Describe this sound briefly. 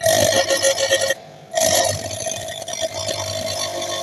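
Bench grinder wheel grinding a hand-held steel steering-assembly end piece, throwing sparks. There are three grinding passes with short breaks between them, and the last pass is the longest and eases off.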